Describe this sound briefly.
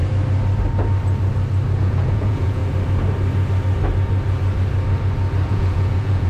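Motorboat underway at speed.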